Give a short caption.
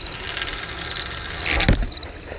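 Insects chirping in a steady, high, pulsing trill.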